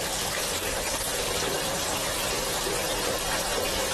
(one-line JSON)
{"title": "Volmerange-les-Mines, France - Eduard Stollen mine", "date": "2016-10-08 10:50:00", "description": "We are here in an extremely hard to reach mine. We opened the gates, in aim to let the water going out. Indeed, this mine was completely-totally flooded. We are here the first to enter inside this tunnel since decades, perhaps more. This is here the sounds of the walls oozing. Water oozes from the walls everywhere and fall in tubes, collecting water. After our visit, we closed the gates and slowly, the water flooded the tunnel again, letting the mine to its quiet death.", "latitude": "49.44", "longitude": "6.08", "altitude": "407", "timezone": "Europe/Paris"}